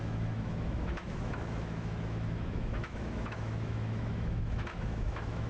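Water taxi's engine running steadily under way, a low even hum mixed with the rush of wind and water, broken by a few brief knocks about two seconds apart.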